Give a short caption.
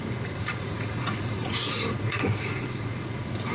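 Chopsticks and a plastic spoon clicking and scraping against a plastic bento tray while someone eats, in scattered light taps. A steady low hum runs underneath.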